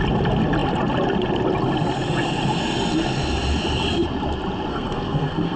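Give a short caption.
Scuba diver breathing through a regulator underwater.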